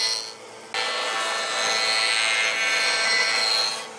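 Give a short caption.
Combination jointer-thicknesser wood planer running with a steady motor whine, its cutter head planing old hardwood boat timber in several passes. The rough cutting noise rises and falls as pieces are fed through, with scattered sharp clicks and a few abrupt breaks.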